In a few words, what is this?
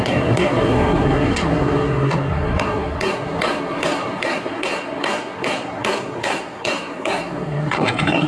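hammer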